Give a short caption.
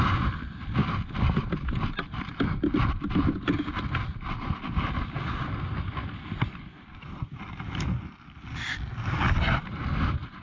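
Gear being handled on a kayak deck: a run of small irregular knocks, clicks and scrapes.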